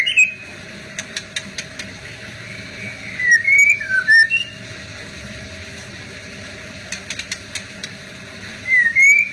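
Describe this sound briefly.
Male white-rumped shama singing.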